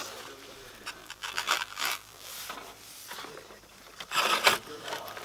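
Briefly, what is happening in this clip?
Strapped bundles of terracotta tiles scraping and knocking against each other as they are lifted off a stack and set into a wheelbarrow.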